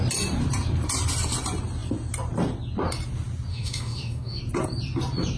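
Spoons and a ladle tapping and clinking against ceramic bowls: a scattering of light, short clinks.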